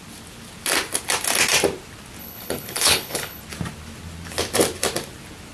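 Sticky tape being pulled up from cardboard by a cat, crackling and crinkling in three short spells: about a second in, at three seconds, and near five seconds.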